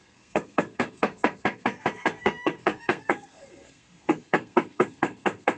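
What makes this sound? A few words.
tile tapping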